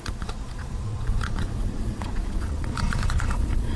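Computer keyboard typing: faint, irregular keystroke clicks, with a quicker run of keys about three seconds in.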